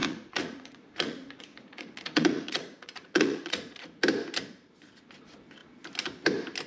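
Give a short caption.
BoatBuckle G2 retractable transom tie-down being ratcheted, cinching the strap down onto the boat.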